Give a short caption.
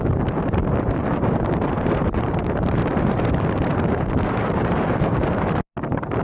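Strong wind blasting across the microphone on a sailing boat.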